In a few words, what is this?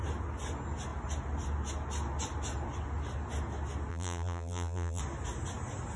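paintbrush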